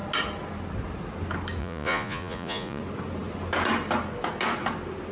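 Dishes, glass bowls and cutlery clinking and knocking on a glass-topped table as food is served, a series of sharp clinks with the loudest cluster about three and a half seconds in.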